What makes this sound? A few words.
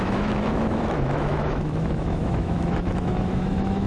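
car engine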